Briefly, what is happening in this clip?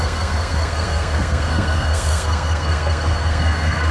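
Florida East Coast Railroad diesel locomotive engine running with a steady low, pulsing rumble.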